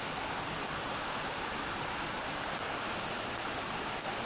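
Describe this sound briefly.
Spring-fed mountain creek rushing over big rocks, a steady, even rush of water.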